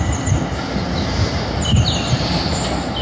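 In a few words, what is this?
train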